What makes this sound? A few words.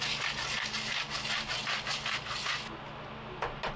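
pepper grinder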